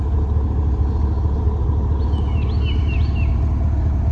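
Yanmar ViO80 excavator's four-cylinder diesel engine idling steadily, with a few short bird chirps about halfway through.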